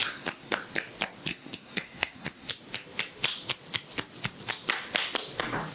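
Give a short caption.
Rapid, even percussive head-massage strokes made with the palms pressed together.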